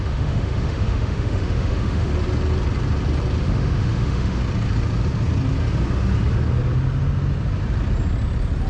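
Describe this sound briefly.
Motorcycle riding through city traffic: a steady, even rumble of engine and road noise, heaviest in the low end.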